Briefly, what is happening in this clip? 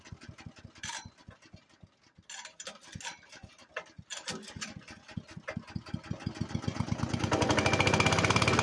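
Small single-cylinder engine of a LandWorks drum wood chipper, running on wood gas fed by hose from a gasifier, starting up.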